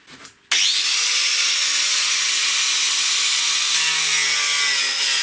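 Angle grinder with a cutting disc cutting into a plastic drum. It starts abruptly about half a second in, with a whine that rises at first, then runs as a steady, loud grinding hiss.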